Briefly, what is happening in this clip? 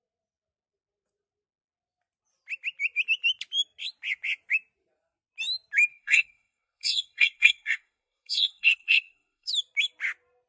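Male greater green leafbird (cucak ijo) singing in loud bursts of rapid, sharp notes.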